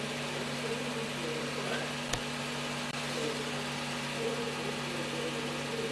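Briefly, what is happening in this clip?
Steady low hum with a hiss over it, the kind of room tone a running motor or fan gives.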